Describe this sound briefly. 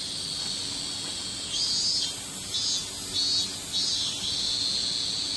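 Insects such as crickets singing: a steady high shrill.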